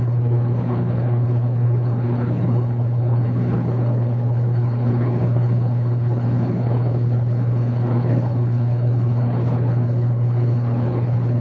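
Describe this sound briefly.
Cockpit drone of a Cessna 310Q's twin Continental six-cylinder engines and propellers at cruise power, about 2350 RPM with the throttles wide open. The drone is steady and loud, with a slow, regular waver.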